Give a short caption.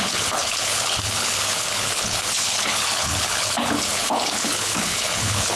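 Battered chicken pakora pieces deep-frying in hot oil in a steel wok: a steady sizzle.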